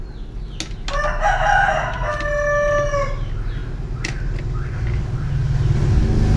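A rooster crowing once, a single long call of about two seconds, with a few sharp clicks around it and a low hum building near the end.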